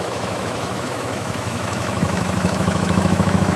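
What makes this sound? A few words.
engine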